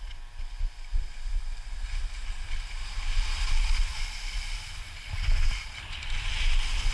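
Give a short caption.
Skis hissing and scraping over snow on a fast descent, with wind buffeting the helmet camera's microphone in uneven gusts.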